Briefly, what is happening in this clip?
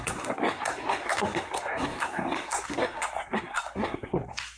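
Close-miked chewing and crunching of a mouthful of raw salad (romaine, spinach, carrots, peppers, almonds) in ranch dressing: dense, irregular wet crunches.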